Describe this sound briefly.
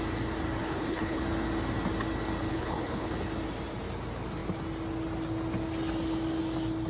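Volumetric concrete mixer truck running while it produces concrete: steady engine and machinery noise.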